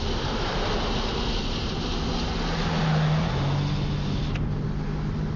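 Wind rushing over the microphone of a handlebar-mounted camera on a fast bicycle descent. About one and a half seconds in, a steady low hum joins it and drops slightly in pitch partway through.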